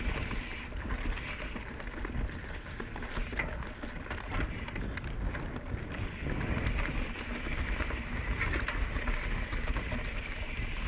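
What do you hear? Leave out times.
Mountain bike ridden over rooty, leaf-covered singletrack, heard through an action camera: a steady rumble of wind on the microphone and tyres on the dirt, with rattles and a few sharp knocks as the bike hits roots and rocks.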